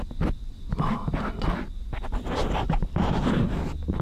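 Fingers touching and rubbing the ears of a binaural dummy-head microphone: close, irregular scratchy rustles and small taps, with soft whispering.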